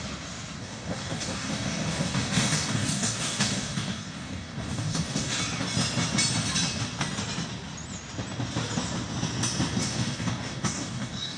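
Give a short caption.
Freight train passing.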